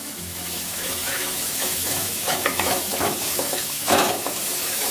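Thick masala paste sizzling in hot mustard oil in a kadai, while a wooden spatula scrapes and stirs it through the pan in several strokes, the loudest about four seconds in.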